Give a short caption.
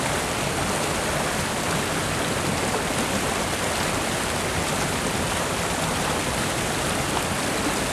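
Small waterfall splashing over rocks into a pool: a steady, even rush of water.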